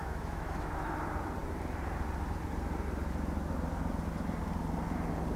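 A steady, unchanging engine drone, low and even.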